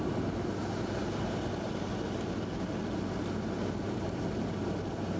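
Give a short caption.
Vehicle engine droning steadily with tyre and road noise while driving on a snow-covered road, heard from inside the cabin.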